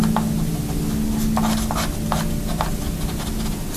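Benu Talisman fountain pen's fine nib scratching across notebook paper in short, uneven back-and-forth strokes while shading in an ink swatch.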